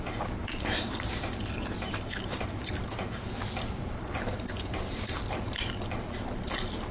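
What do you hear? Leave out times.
Close-miked eating sounds from a person eating rice and curry by hand.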